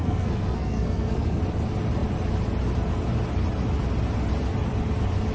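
Steady flight-deck noise of an Airbus airliner on final approach, close to touchdown: an even rush of airflow and engine noise, heaviest in the low end, with a faint steady hum.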